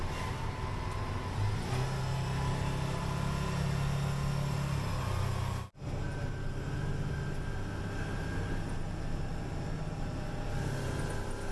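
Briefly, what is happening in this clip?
Military heavy equipment transporter truck's diesel engine running steadily while driving on the road, its drone mixed with road and wind noise.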